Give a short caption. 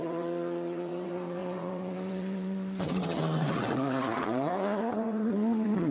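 VW Polo GTI R5 rally cars' turbocharged 1.6-litre four-cylinder engines accelerating hard. Engine pitch climbs through each gear and drops sharply at every upshift.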